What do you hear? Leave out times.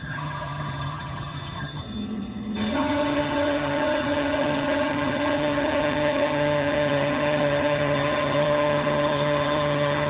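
Small CNC machine running while milling a printed circuit board: a steady motor whine made of several tones that shift in pitch at a few points as the machine moves.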